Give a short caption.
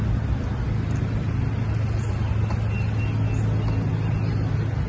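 Freight train passing at a steady pace, with a low, even drone and rumble.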